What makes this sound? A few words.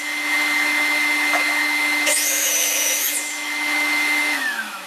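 miter saw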